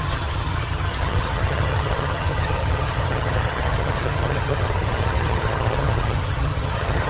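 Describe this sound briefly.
Semi tractor's diesel engine idling steadily to build air-brake pressure. Faint metal clicks from wrenches on the gladhand fitting come now and then.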